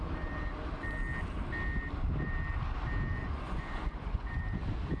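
A vehicle's reversing alarm beeping steadily, about eight short single-pitch beeps evenly spaced, over a loud, steady low rumble.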